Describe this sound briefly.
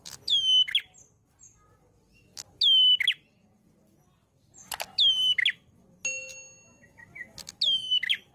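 Caged prenjak klawu singing loudly.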